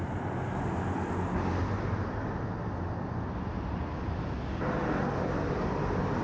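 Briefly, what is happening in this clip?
Steady road-traffic noise from cars running along the bridge's traffic lanes.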